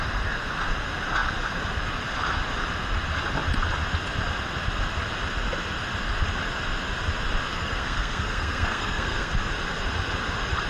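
Steady rush of a waterfall pouring into a pool, with wind buffeting the microphone in uneven low rumbles.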